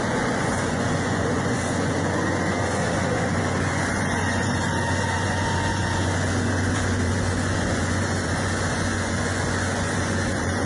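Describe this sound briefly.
Deckel FP 4 CC/T CNC tool milling machine running: a steady mechanical hum and whirr.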